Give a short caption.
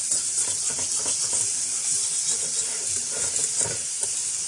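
Chicken pieces frying in hot oil with garlic-ginger paste in a metal wok: a steady sizzle.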